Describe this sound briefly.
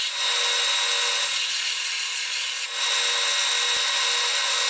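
Small benchtop belt sander grinding a steel leaf-spring knife blank.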